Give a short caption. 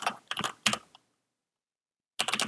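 Typing on a computer keyboard.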